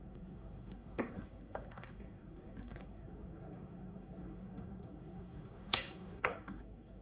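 Small clicks and knocks of a bottle and a cinnamon shaker jar being handled over a mug on a kitchen counter, over a faint steady hum. The loudest is a sharp click about five and a half seconds in, followed by a smaller knock.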